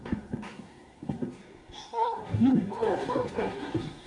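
Indistinct voices in a small room, including a young child's voice. The first half is quieter with a few faint clicks, and the talk starts about halfway through.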